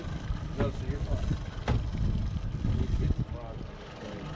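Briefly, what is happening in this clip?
Twin outboard motors running steadily at low speed, a low engine noise that fills the whole stretch.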